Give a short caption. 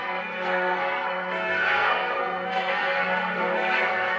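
Eight swinging church bells, tuned F♯, A, C♯, E, F♯, G♯, A and B, ringing together in a peal. Their strokes overlap into a continuous, dense clangour of many pitches.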